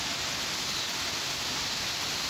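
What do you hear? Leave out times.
Heavy rain falling steadily, a dense, even hiss.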